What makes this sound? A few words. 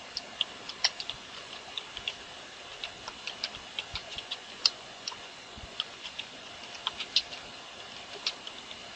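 keyboard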